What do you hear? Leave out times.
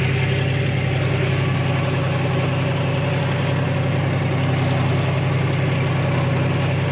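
John Deere tractor's diesel engine running steadily, heard from the driver's seat.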